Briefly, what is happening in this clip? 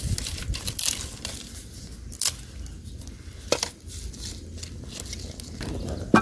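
Dry sticks being snapped and laid on a small wood fire.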